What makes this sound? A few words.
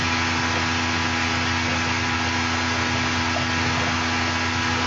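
hum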